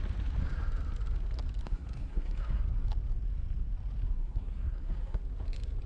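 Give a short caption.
Heavy wind buffeting on a helmet-mounted action camera's microphone, riding down a dirt mountain-bike trail, a steady deep rumble mixed with tyre noise. Scattered knocks and rattles from the bike come through it as it runs over rocks and bumps.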